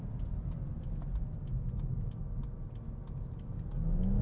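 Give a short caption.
BMW M140i's turbocharged straight-six pulling hard in first gear, heard from inside the cabin.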